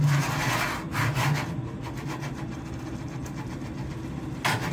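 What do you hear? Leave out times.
Motor-driven cart of a double inverted pendulum making balancing corrections on its linear rail.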